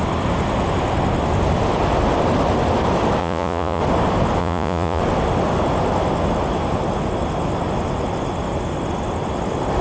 華源村, Taimali Township - the waves
Traffic Sound, Sound of the waves
Zoom H2n MS +XY
Taitung County, Taiwan, 5 September 2014